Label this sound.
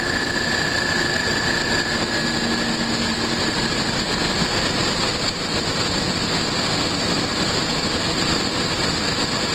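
refrigeration compressor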